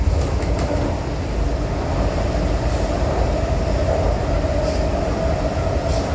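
MTR Kwun Tong Line C-Train metro train running between stations: a steady low rumble, with a tone that rises slightly in pitch from about three and a half seconds in and a couple of faint clicks.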